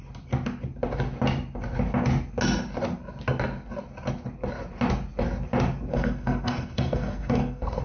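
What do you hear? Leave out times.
Leatherman Surge's lever-type can opener punching and prying its way around the rim of a tin can.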